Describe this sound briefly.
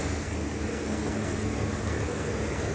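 Steady running of spray-booth ventilation fans and airflow with a constant low hum, overlaid by the hiss of an air spray gun.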